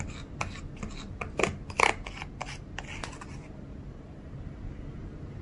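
Small plastic spoon stirring and scraping sauce in a thin plastic tray of a DIY candy kit: a run of small irregular clicks and scrapes that stop about three and a half seconds in.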